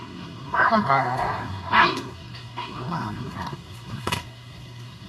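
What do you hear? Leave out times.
Two dogs play-fighting: play growls and short yips.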